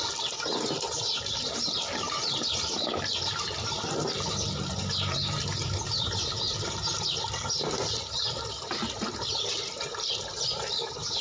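Pot of beef and potato broth bubbling as potato pieces are dropped in and stirred with a ladle, which knocks against the pot a few times.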